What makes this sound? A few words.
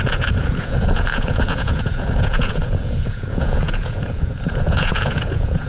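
paddle strokes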